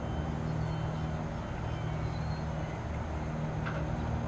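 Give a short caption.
An engine running steadily.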